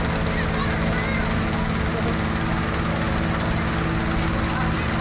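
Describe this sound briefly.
Gasoline-powered balloon inflator fans running steadily with a constant engine drone.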